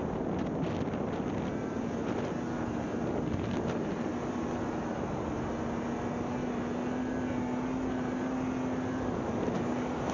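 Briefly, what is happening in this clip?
Snowmobile engine running at steady high revs as the sled travels at speed.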